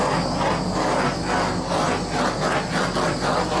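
Small handheld torch flame hissing as it is swept back and forth over wet acrylic paint, swelling and fading about twice a second. This is the torching step of an acrylic pour, done to pop air bubbles in the freshly poured paint.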